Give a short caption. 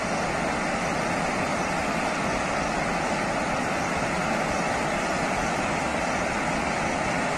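Steady rushing of a waterfall and the white-water rapids below it.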